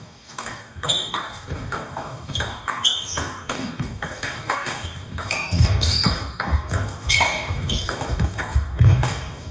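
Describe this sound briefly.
Table tennis ball clicking sharply off the rackets and the table in quick rallies, each hit with a short high ping, with brief pauses between points.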